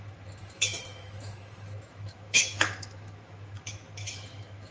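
Several short metallic clinks and scrapes against a steel cooking pot as rice is added for layering biryani, the loudest a close pair about halfway through, over a steady low hum.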